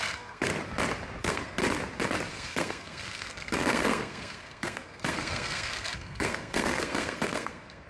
Content warning
I made the recording in the town of Denholm in Scotland. In the recording you can hear fireworks, firecrackers. You can also hear the sounds of conversations in the crowd, screams of children, the sounds of a burning fire.On November 5 this year people across the UK light bonfires, let off fireworks, and burn effigies of a man named Guy Fawkes. The reason we do this is because it’s the anniversary of the Gunpowder Plot (1605); a failed attempt to blow up the Houses of Parliament in London by a group of dissident Catholics.
explosion, rockets, fire-crackers, boom